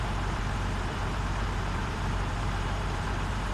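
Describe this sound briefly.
Large truck engine idling steadily with a low, even hum.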